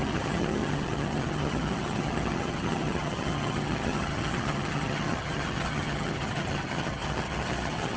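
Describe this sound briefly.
Kubota DC-105X combine harvester running steadily, its diesel engine giving a constant low drone.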